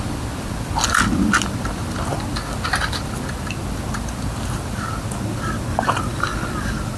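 A few short crunches and crackles over low background hiss, the loudest cluster about half a second in and a few more around two and a half and five and a half seconds in.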